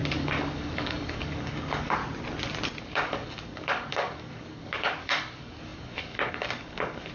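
Flexible black plastic nursery pot being squeezed and tapped to free a plant's root ball: irregular crinkling clicks and taps, one sharper than the rest a little past the middle.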